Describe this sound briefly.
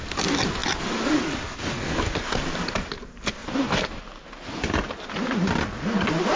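A climber making a short body rappel without a harness: irregular scrapes, knocks and rustles of the rope rubbing and boots scuffing on rock.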